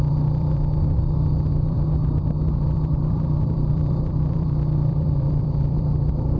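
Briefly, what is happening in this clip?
Honda ATV's single-cylinder four-stroke engine running at a steady speed on the move, with a steady low rumble.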